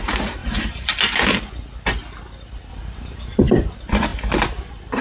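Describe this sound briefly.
Rustling and knocks of clothes and a bag of presents being handled and rummaged through.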